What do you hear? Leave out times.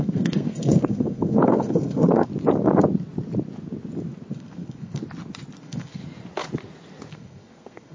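A bunch of keys jangling, with small clicks and rattles of handling, mostly quiet.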